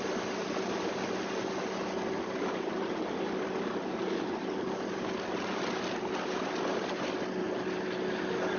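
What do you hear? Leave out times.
Paramotor engine and propeller running at a steady cruise: a constant drone that holds one pitch throughout.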